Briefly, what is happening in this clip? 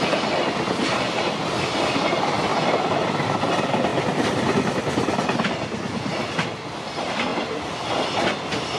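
Container wagons of a freight train passing close by, the wheels clattering over rail joints in a quick, even rhythm.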